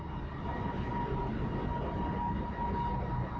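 Light rail train running alongside an elevated station platform: a steady rumble, swelling a little and easing near the end, with a thin steady high tone over it.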